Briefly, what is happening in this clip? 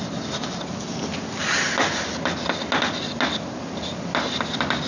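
Chalk writing on a blackboard: irregular sharp taps of the chalk striking the board, with a few short scratchy strokes between.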